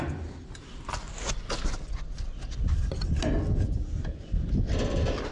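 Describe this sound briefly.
Scattered clicks, knocks and scraping as parts of farm machinery are handled and worked on.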